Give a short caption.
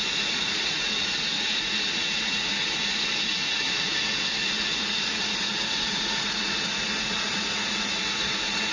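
Aircraft jet turbine running steadily on the ramp: a loud, even rush with several high whining tones.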